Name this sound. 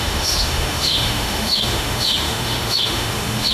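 bird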